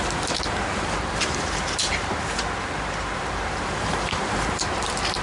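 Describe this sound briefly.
Clothes on hangers being handled: a dozen or so light, sharp clicks and small rustles as hangers knock together and garments are lifted and swapped, over a steady low room hum.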